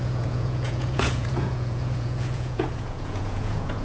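Dry, dead weeds being gripped and pulled from sandy soil by a gloved hand, giving a few short crackles and rustles, the sharpest about a second in, over a steady low hum.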